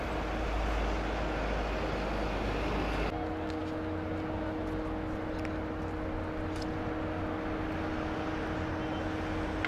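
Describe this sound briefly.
City street traffic dominated by buses. A bus engine runs with a steady drone.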